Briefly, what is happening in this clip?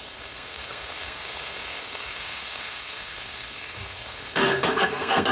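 Metal spatulas scraping across a steel flat-top griddle in about six rasping bursts, working crisped cheese loose from the cooking surface.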